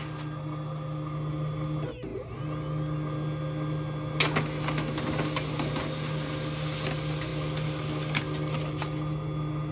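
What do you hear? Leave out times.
HP LaserJet 1022 laser printer printing a test page.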